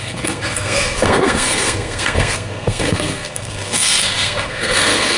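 Cardboard box flaps being opened and folded back: quiet scraping and knocking of cardboard, with one sharper knock about one and a half seconds in and a longer rustle of cardboard and paper near the end.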